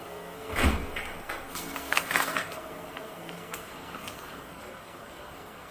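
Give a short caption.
Kitchen handling noises.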